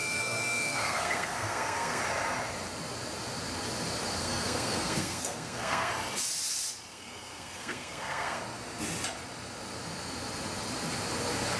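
Hurco BMC30/M CNC machining center's spindle running with a high whine that falls in pitch and winds down about one and a half seconds in. A few short bursts of hiss and knocks follow in the middle, and near the end the spindle spins up again with a rising whine.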